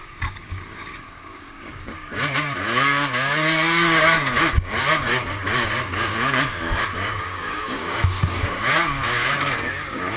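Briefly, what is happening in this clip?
KTM 200 two-stroke dirt bike engine revving up and down as it is ridden hard over rough woods trail, with frequent knocks and rattles from the bike.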